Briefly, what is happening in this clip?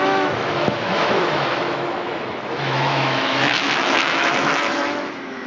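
Historic racing car engines accelerating hard, their pitch climbing and dropping back with each upshift, several cars passing one after another.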